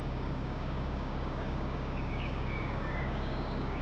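Narrowboat engine running steadily while cruising, a constant low drone under a hiss. A small bird chirps faintly a few times in the second half.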